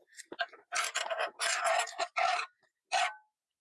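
A person eating ramen: about five short, loud puffs of breath through the lips, together with mouth-open chewing sounds.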